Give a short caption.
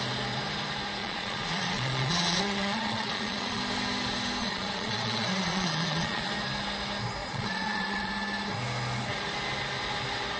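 Snapmaker CNC spindle running as its engraving bit cuts lines into Foamex (PVC foam board), with the motors that drive the head humming in low tones that step up and down in pitch as it changes direction.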